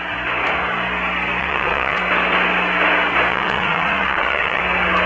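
Steady radio static hiss with a low hum on the Apollo 14 air-to-ground voice channel, with no one transmitting.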